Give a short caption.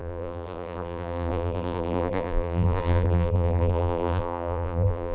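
Onewheel GT's electric hub motor whining steadily as it rolls over a dirt trail, with low rumble from the tyre and wind on the microphone.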